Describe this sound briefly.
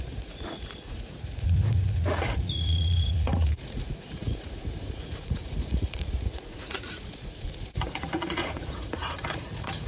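Wood fire crackling in a fire pit.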